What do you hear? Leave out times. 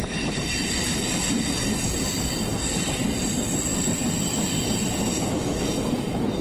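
Chennai MRTS electric suburban train running with a steady rumble.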